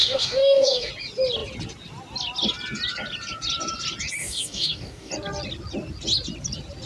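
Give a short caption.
Oriental magpie robin nestlings begging with many short, high chirps while a parent feeds them at the nest hole.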